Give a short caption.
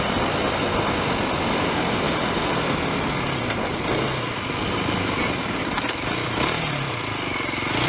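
Aprilia RX125 single-cylinder engine accelerating hard through the gears.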